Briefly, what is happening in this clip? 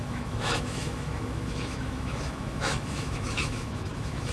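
Fountain-pen nib scratching on paper in a series of short, faint strokes as a signature is written, over a low steady hum.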